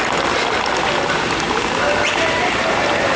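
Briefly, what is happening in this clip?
Water dispenser tap running a thin stream of water into a plastic cup, faint.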